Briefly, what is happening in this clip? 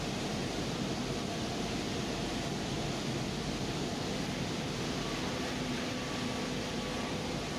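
Waste-tire shredding line machinery running: a loud, steady mechanical noise from the tire shredder, its motors and conveyors, with faint steady hums drifting in and out.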